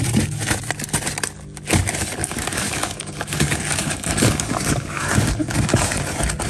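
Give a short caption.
Plastic-wrapped frozen meat packs crinkling and knocking as they are handled and shifted on a freezer's wire shelf.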